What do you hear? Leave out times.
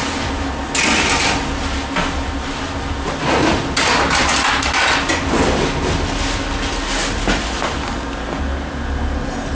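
Barber-shop handling noises.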